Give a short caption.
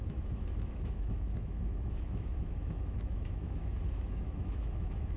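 Steady, loud rumble inside the cabin of a British Airways Airbus A320 as it rolls out along the runway after touchdown, engine and wheel noise together, with faint ticks here and there.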